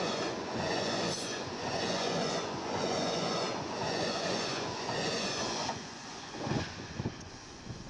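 Electric passenger train of double-deck coaches passing close by at speed: a loud wheel-and-rail rush with a rhythmic clatter about once a second as the bogies go by. The sound drops abruptly about five and a half seconds in, leaving a fainter rumble with two sharp knocks.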